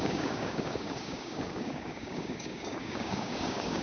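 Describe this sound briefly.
Lake waves breaking and washing up around the waders' feet in the shallows, with wind rumbling on the microphone.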